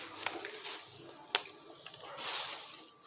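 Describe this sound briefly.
Close-up eating sounds: soft, wet mouth noises from a person chewing and sipping.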